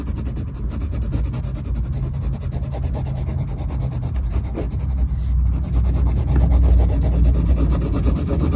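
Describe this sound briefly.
Blue colored pencil scratching across sketchbook paper in continuous back-and-forth shading strokes.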